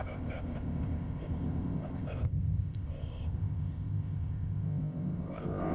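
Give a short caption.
Dodge Challenger Scat Pack 392's 6.4-litre HEMI V8, its resonators cut out, heard from inside the cabin as it pulls hard through the gears of its six-speed manual.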